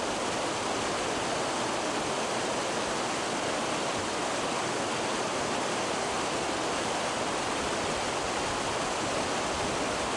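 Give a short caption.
Water pouring over a waterfall and rushing through a rocky creek cascade.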